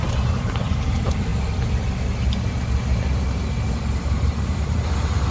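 Steady low rumble of a motor vehicle engine running nearby.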